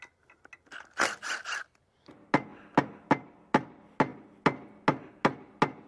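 A hammer tapping the valve cover of a Mitsubishi tractor's two-cylinder diesel engine, about nine sharp blows roughly two a second, to break the cover loose from its gasket. A few lighter knocks and scrapes come first.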